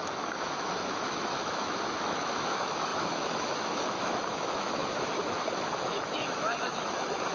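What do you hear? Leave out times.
Whitewater of a small cascade rushing over rock close to the microphone, a steady, unbroken wash of water noise.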